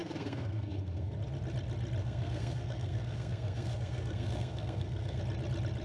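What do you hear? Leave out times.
A demolition derby car's engine idling loudly through open exhaust stacks that come straight up through the hood, heard right beside them.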